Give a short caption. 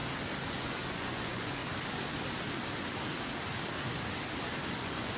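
Small waterfall cascading over boulders into a pool: a steady, even rush of falling and splashing water.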